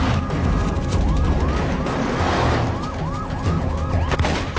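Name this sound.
police siren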